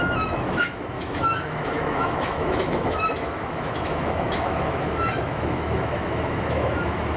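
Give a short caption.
Kintetsu 1021 series electric train running, heard from inside the car: steady running noise with wheels clicking over rail joints.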